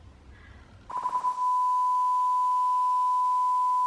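Censor bleep: a single steady high tone starts about a second in and holds, blanking out spoken words.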